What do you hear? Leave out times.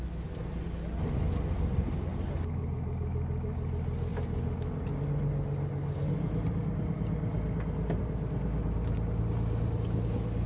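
Fishing boat's engine running with a steady low hum, with wind noise on the microphone.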